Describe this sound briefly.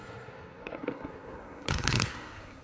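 Fireworks bursting.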